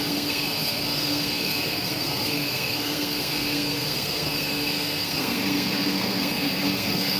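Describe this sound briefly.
A 2000mm cast stretch film machine running in production: a steady, loud machine hiss and hum.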